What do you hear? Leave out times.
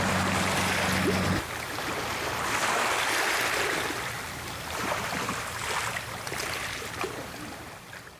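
Small waves washing onto a beach in repeated swells, with wind noise.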